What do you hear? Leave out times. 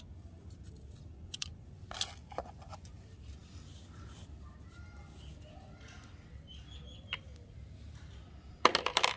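Small metal revolver parts clattering as they are dropped into a plastic bowl: three sharp clatters.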